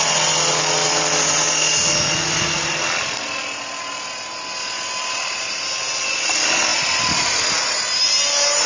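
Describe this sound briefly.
Art-Tech Falcon 400 CCPM electric RC helicopter in flight: a continuous high-pitched whine from its motor and rotor, sliding up and down in pitch and loudness as it flies about.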